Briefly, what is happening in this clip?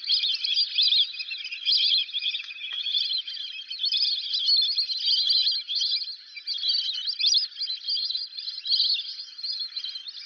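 A flock of fulvous whistling ducks calling.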